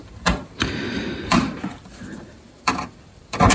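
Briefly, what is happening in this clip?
Scattered faint clicks and short scrapes of a small screwdriver tip and fingers working a flexible dust seal into the hole around a gas hob's control-knob spindle.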